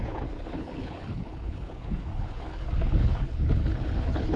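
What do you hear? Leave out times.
Canyon Spectral AL 6.0 full-suspension mountain bike riding down a dusty, rocky singletrack: tyres crunching over loose gravel and stones, the bike knocking and rattling over bumps.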